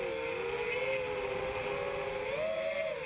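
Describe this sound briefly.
FPV racing quadcopter's brushless motors and propellers whining, several close pitches rising and falling together with the throttle.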